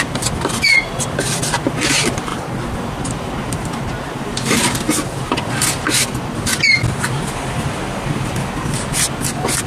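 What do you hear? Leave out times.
Plastic putty knife scraping and tapping on a wooden strip while spreading wood filler.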